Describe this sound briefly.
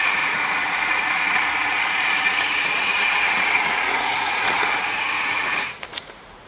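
Mazzer Kony conical-burr espresso grinder running on a timed dose, its motor and burrs giving a steady whine as beans are ground into the dosing cup.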